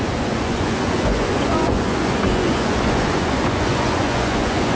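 Steady rushing of white-water rapids on the Nile River.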